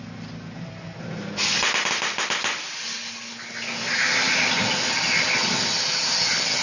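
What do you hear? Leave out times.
Steady low hum with a few clicks.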